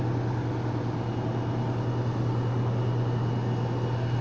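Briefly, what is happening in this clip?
Heavy vehicle engine running with a steady hum.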